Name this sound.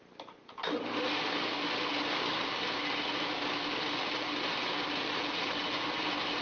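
metal lathe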